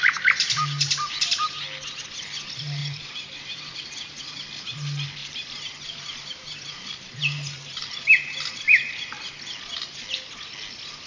Ahja river crossing nature, Lääniste
nighting gale and other birds